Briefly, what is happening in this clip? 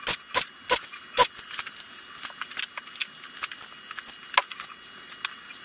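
Runs of sharp metallic clicks, sped up, from clecos and cleco pliers being worked on an aluminium RV-10 rudder skeleton.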